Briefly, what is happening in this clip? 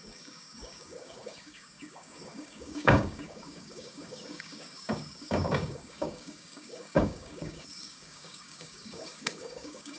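Wooden boards knocking and clattering as they are handled and fitted.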